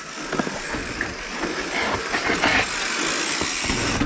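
Mountain bike rolling down a rock slab: tyres on rock and the bike rattling, with scattered clicks and knocks that get louder near the end.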